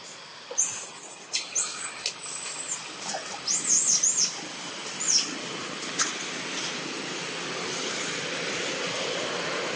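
A run of very high-pitched, arching chirping calls starting suddenly about a second in and recurring in clusters, over a steady high-pitched hiss that starts at the same moment and carries on.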